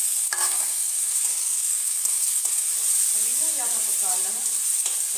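Tomato purée sizzling loudly as it fries in hot oil with onion paste in a steel kadhai, with a single click about half a second in; the sound cuts off suddenly near the end.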